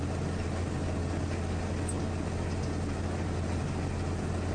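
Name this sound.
potato harvester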